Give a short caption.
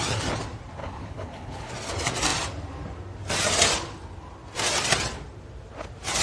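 Kite string being hauled in hand over hand to bring the kite down: a rustling swish.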